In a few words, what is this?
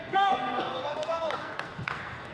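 shouting voices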